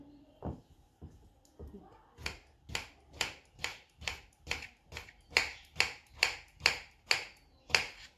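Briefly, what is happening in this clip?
Kitchen knife chopping through peeled bottle gourd onto a wooden cutting board: a few scattered sharp knocks.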